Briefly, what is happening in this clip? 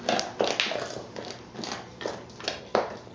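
Dog chewing and crunching a duck neck treat: irregular runs of sharp crunches with short pauses between them.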